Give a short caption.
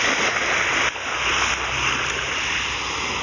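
Small waves breaking and washing up on a sandy beach.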